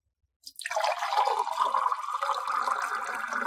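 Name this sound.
liquid pouring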